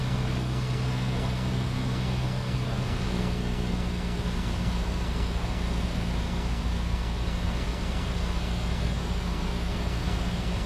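Cessna 172R's four-cylinder Lycoming engine and propeller droning steadily, heard inside the cockpit. The engine note changes about three seconds in, a shift in power setting on the approach.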